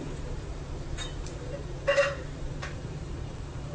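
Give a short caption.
Slotted steel spatula knocking and scraping against an aluminium frying pan while lifting fried bondas out of the oil: a few sharp clinks.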